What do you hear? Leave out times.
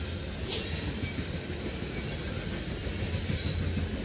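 Freight train cars rolling steadily past: a continuous rumble of steel wheels on rail, with the hoppers and boxcars clattering by.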